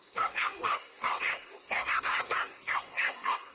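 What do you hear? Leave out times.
Several dogs barking rapidly and over one another, with a few higher yips, as they surround and lunge at a large snake.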